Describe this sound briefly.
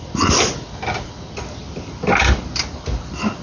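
Bottle-jack press rig under load, pressing the inertia ring onto a harmonic balancer: the chains and wooden blocks creak and click in scattered knocks.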